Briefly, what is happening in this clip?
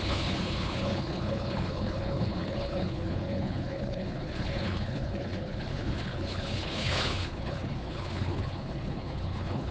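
Car engine running steadily, heard from inside the cabin, with a wash of water noise from the tyres as the car drives through floodwater covering the road.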